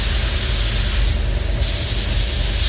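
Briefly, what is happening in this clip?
Compressed-air paint spray guns hissing steadily as a coach bus is sprayed in a paint booth, over a steady low rumble.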